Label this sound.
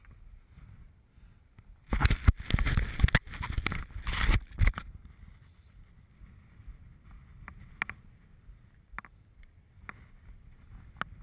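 skiing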